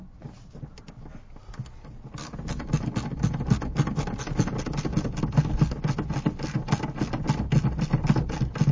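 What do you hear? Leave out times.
Hand ratchet clicking rapidly while tightening a bolt.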